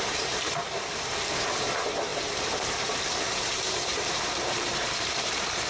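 Load of rock and coal pouring off the raised bed of a giant mining dump truck as it tips, a steady rushing and crackling of tumbling rubble with a few small knocks.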